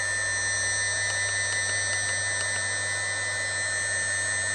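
2.2 kW Chinese water-cooled CNC spindle, driven by its inverter at 100 Hz, running steadily at about 6000 rpm: an even high-pitched electric whine over a low hum.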